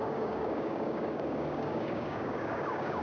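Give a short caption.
Steady rumble and clatter of a heavy vehicle on a war-film soundtrack.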